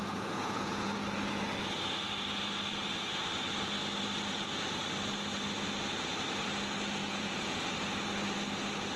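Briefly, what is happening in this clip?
New Holland combine harvester running steadily while its unloading auger discharges threshed rice grain.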